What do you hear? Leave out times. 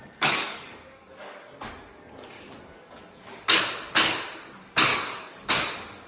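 Sharp construction strikes in a house being drywalled.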